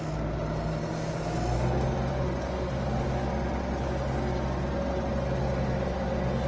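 Farm tractor engine running steadily under way; its note drops and firms up about one and a half seconds in, then holds.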